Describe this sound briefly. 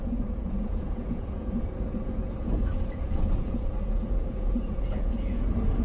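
Coach bus engine and road noise heard from inside the driver's cab, a low steady rumble that swells at times.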